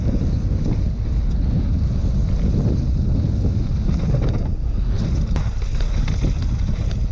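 Wind buffeting a mountain bike's onboard camera microphone during a fast descent on a dirt trail: a loud, steady low rumble, with scattered clicks and rattles in the second half.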